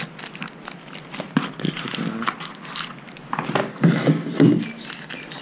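Drone accessories and their plastic packaging being handled during an unboxing: scattered clicks and short rustles, with a sharper knock about four and a half seconds in.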